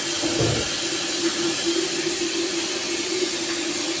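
Cold water running steadily from a kitchen mixer tap into a plastic basin in the sink.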